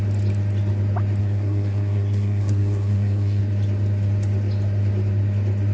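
Water pouring and running into a toilet bowl, over a steady low hum. The water and hum stop near the end, followed by a low thump.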